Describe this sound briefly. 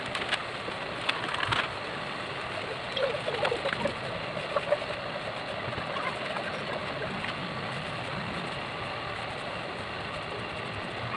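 Light taps, clicks and rubbing from a hand and a small cup of wood finish working over a wooden chair seat, over a steady background hiss.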